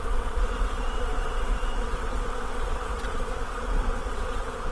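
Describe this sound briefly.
A honeybee swarm in flight, many bees buzzing at once in a dense, steady hum, with a low rumble underneath.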